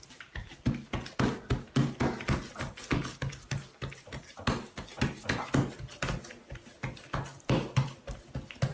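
Hands patting and pressing a round of stuffed bread dough flat in a ceramic dish: an irregular run of soft slaps and taps, several a second.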